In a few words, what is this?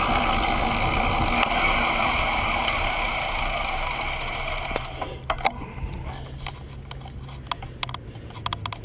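bicycle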